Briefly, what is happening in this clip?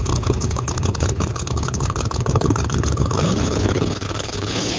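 Nitrous-fed drag car engine making a full-throttle pass.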